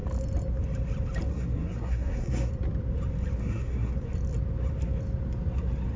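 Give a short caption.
Steady hum of a motorized kayak's electric motor over a low rumble of water and wind.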